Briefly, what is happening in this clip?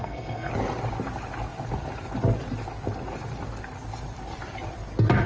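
Food sizzling in a hot pan while a utensil stirs it, clacking against the pan many times.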